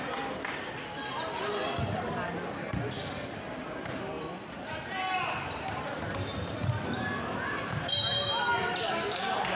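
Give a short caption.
Indistinct chatter from spectators in a reverberant school gymnasium, with a basketball bouncing on the hardwood floor now and then.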